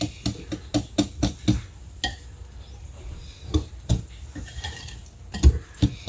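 Wire whisk clicking against a ceramic mixing bowl while stirring cake batter: faint, quick ticks about four a second, a short pause partway through, then more scattered ticks.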